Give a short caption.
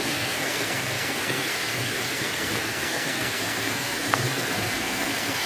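Steady rushing hiss of a small waterfall, its water running down a rock face into a pool.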